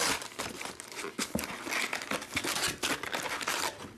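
Foil trading-card packs crinkling and rustling as a stack of them is pulled out of an opened cardboard box, with small clicks of cardboard and foil throughout.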